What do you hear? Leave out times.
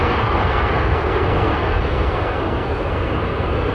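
Boeing 787-8 Dreamliner's Rolls-Royce Trent 1000 engines spooling up to take-off power.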